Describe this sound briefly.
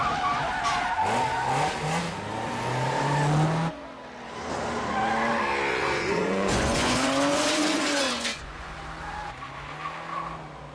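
Car engines revving hard through gear changes, the pitch climbing and dropping again and again, with tyres repeatedly squealing and skidding in a high-speed car chase.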